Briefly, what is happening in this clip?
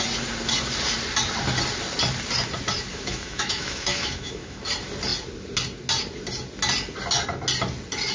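Mushrooms and onions sizzling in butter in a stainless steel frying pan while a spoon stirs them, scraping and clicking against the pan many times.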